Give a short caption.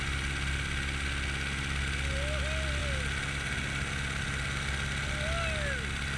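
Biplane engine and propeller running steadily in flight, drowned in a loud rush of wind on the microphone.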